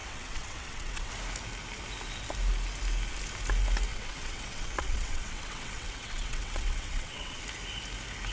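Kitchen knife slicing through cooked venison tenderloin on a wooden chopping board, with a few sharp clicks as the blade meets the board.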